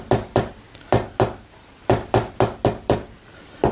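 Wood-carving chisel being tapped into a gunstock with about a dozen sharp knocks in short runs, setting in the outline of a brass patchbox side-plate inlet.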